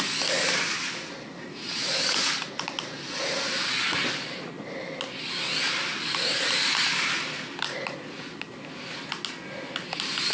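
Air Hogs Hyperactives 5 RC stunt car's small electric motors whirring in repeated bursts of a few seconds each as the throttle is worked, with sharp clicks and knocks of the little car on the hard floor.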